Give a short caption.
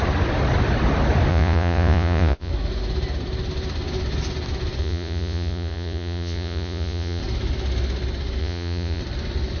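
Strong storm wind buffeting the microphone on an open ferry deck.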